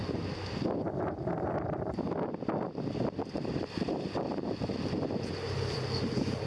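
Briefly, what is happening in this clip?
Wind buffeting the microphone over the steady low hum of a boat's engine.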